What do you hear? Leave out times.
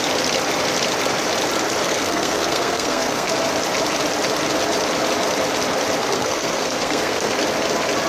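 Steady rain falling on leaves and grass, with a dense patter of separate drops.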